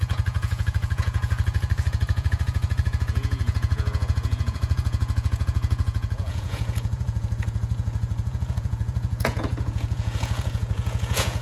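Four-wheeler (ATV) engine idling with a steady, fast, even pulse. Two sharp knocks sound about two seconds apart near the end.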